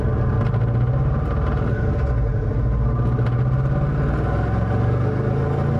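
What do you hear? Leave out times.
Motorcycle engine running under way.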